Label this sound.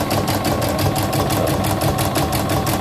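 embroidery machine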